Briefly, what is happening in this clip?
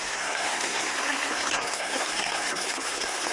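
Gauge One model train running on garden track, heard from a camera riding on one of its wagons: a steady rattle of wheels with frequent small clicks.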